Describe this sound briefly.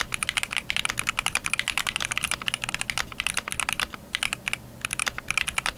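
Fast continuous typing on a Tofu 60 mechanical keyboard built with NovelKeys Silk Red linear switches on a brass plate, HK Gaming PBT keycaps and foam under the PCB: a dense stream of key strokes with a few short pauses.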